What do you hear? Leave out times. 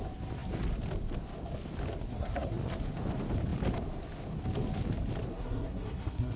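Wind buffeting the microphone and water rushing and splashing past the hulls of a racing catamaran sailing fast under spinnaker: a steady, heavy rumble.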